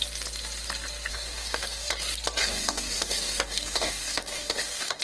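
Garlic sizzling in hot cooking oil in a pan as it is stirred and sautéed, a steady hiss dotted with many sharp pops and crackles.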